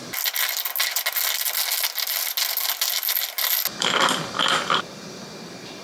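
An iced, foam-topped drink in a glass mug fizzing and crackling for about three and a half seconds as a dense stream of tiny pops. Then come a few light knocks of the glass and a ceramic plate against the stone countertop.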